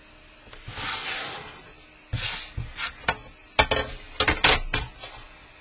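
A marker pen drawn across paper in one scratchy stroke, then a run of clicks and knocks as a wooden ruler and a plastic set square are lifted and set down on the drawing sheet; the loudest knock comes about four and a half seconds in.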